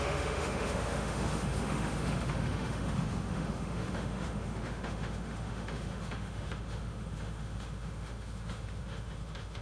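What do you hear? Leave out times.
Massey Ferguson 390 tractor's four-cylinder diesel engine running steadily as it pulls a round baler through a hay windrow, the baler rattling as it works.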